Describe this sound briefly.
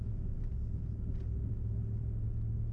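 Ram Power Wagon pickup driving on beach sand, heard from inside the cab: a steady low drone of engine and tyres.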